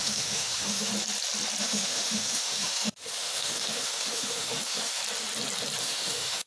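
Tofu cubes frying in hot oil in a pan: a steady sizzle with many small crackling pops, cut off briefly about three seconds in and stopping near the end.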